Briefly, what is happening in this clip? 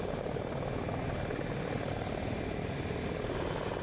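AH-64 Apache attack helicopters in flight: continuous rotor and engine noise that swells and eases a few times.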